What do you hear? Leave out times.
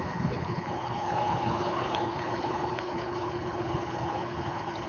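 Electric dirt bike's motor whining while riding, its pitch rising and falling with speed, over a steady rush of wind and tyre noise.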